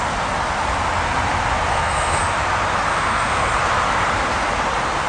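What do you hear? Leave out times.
Small stream running over a gravel bed: a steady, even rushing and babbling of water.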